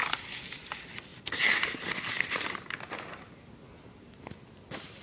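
Paper notebook pages rustling and crinkling as they are handled and turned, in two main bursts, the longer one about one and a half seconds in, followed by a few faint clicks.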